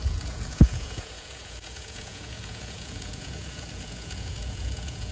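Chicken tenders sizzling in hot oil in a nonstick frying pan, a steady hiss, with one sharp low thump about half a second in.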